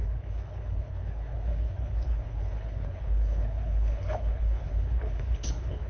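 Light splashes and drips as a baby monkey paws at the water in a plastic basin, with a few short taps, over a steady low rumble.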